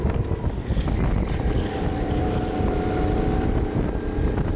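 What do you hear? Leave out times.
Onboard sound of a racing kart's small engine, a Briggs & Stratton LO206, running under race load.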